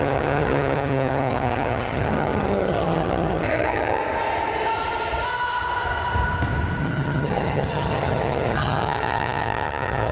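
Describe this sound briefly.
Futsal ball being kicked and bouncing on a wooden sports-hall floor.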